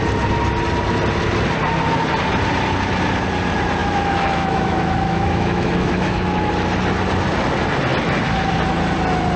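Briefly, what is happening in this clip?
Go-kart motor running continuously, its pitch slowly dipping and rising several times as the throttle changes.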